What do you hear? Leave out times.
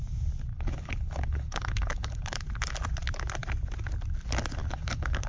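Fire-starter plugs' plastic packaging being handled.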